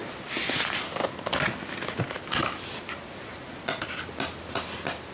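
Hands handling a cardboard Blu-ray digibook: soft paper and card rustling with scattered short clicks and taps, the sharpest about one and a half and two and a half seconds in and a few lighter ones near the end.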